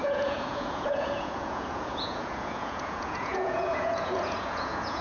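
Steady background noise of a large indoor hall, with a few faint short calls over it, one near the start, one about a second in and a cluster a little past halfway.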